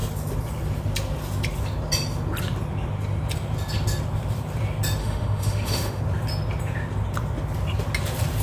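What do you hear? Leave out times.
Scattered light clicks of a plastic spoon against a ceramic bowl while someone eats, over a steady low hum.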